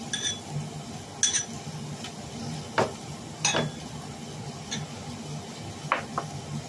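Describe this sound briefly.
A metal spoon clinking against a saucepan and a small bowl as chopped garlic is tipped in and the chicken is stirred.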